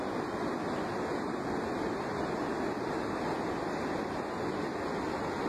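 A swollen, muddy river in flood rushing past, a loud steady rush of fast, churning water.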